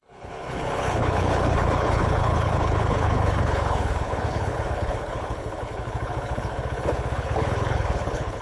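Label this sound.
motorcycle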